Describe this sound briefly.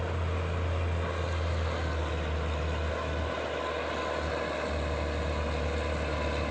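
Crawler bulldozer's diesel engine running under load with a steady low drone.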